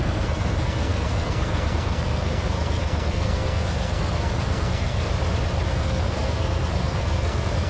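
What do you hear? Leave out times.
Sawmill band saw machinery with its drive engine running, a loud, steady low drone.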